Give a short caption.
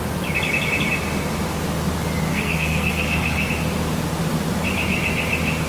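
Animal calls.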